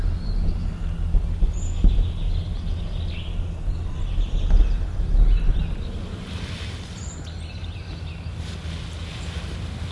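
Woodland ambience with a steady low hum and rumble that eases off after about six seconds. Two faint, brief bird chirps come about two seconds in and again near seven seconds, and there is a single click at about two seconds.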